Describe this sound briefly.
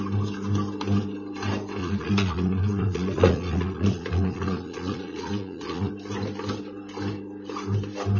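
LG HB-152CE bread maker kneading dough: its motor hums low and steady while the paddle turns the dough ball, and the sound pulses unevenly as the ball drags and knocks around the pan.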